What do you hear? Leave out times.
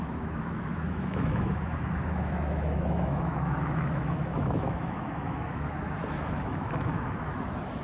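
Road traffic crossing the railroad tracks: cars swelling past and fading one after another, with wind buffeting the microphone.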